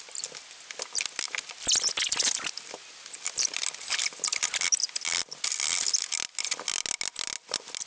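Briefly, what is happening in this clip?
Sped-up sound of flat-pack bed assembly.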